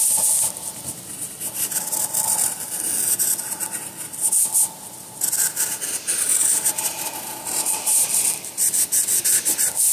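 Graphite pencil scratching on paper in runs of short, quick strokes, with quiet pauses between; the strokes come thickest near the end.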